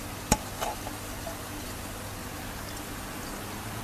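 A single sharp click about half a second in, from handling the frying pan and its turner, over a steady low background hum.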